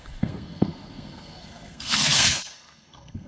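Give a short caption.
Fireworks being set off.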